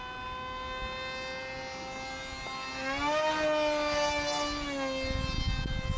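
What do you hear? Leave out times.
The electric motor and propeller of a small foam RC jet whine overhead.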